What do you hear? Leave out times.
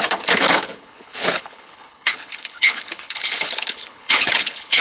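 Scrap television being pulled apart by hand: irregular clinks, clatters and rattles of metal and plastic parts.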